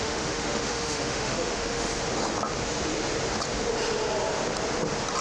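Steady rushing noise in a car repair bay, even throughout, with a few faint clicks.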